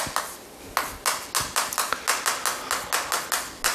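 Chalk tapping against a chalkboard as Korean characters are written, a quick series of sharp clicks about five a second, each stroke a separate tap, after a short lull near the start.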